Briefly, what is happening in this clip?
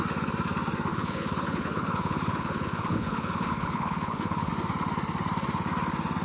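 Walk-behind wheat reaper's small engine running steadily under load as its cutter bar mows standing wheat.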